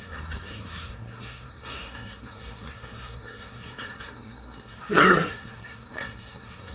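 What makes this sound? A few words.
puppy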